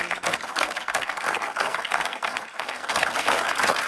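A small crowd of people clapping together: steady, dense applause.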